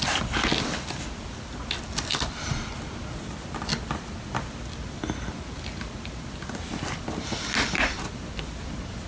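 Weeding hook scratching and picking at glitter heat transfer vinyl on a cutting mat: scattered short scrapes and crackles, with two sharp clicks in quick succession near the end.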